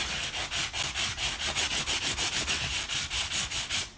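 Soft side of a sanding block rubbed gently back and forth over dried spackle on a wooden board, smoothing a raised stencil design, in quick, even strokes.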